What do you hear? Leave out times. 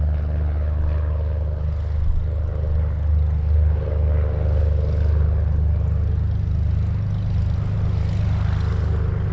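Light propeller aircraft engine running, a steady low drone.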